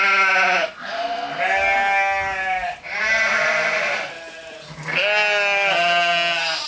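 Sheep bleating: about five bleats one after another, four long and one short near the end.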